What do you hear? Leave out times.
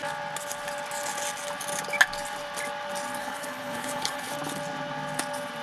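Adhesive sheet film (contact paper) being smoothed onto a drawer front and handled on a floor: crinkling and rubbing.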